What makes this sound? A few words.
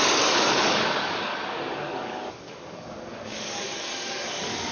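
rivet gun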